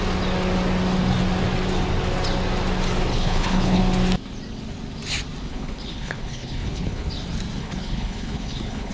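A steady mechanical hum, a low drone with a few higher tones, cut off abruptly about four seconds in. After that, the quieter low rumble of a Toyota Yaris sedan's engine as the car creeps along, with scattered faint bird chirps.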